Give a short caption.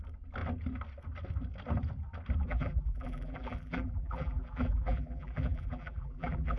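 Lake water sloshing and slapping against the nose of a stand-up paddleboard right at the camera, an uneven splashing with a steady low rumble underneath.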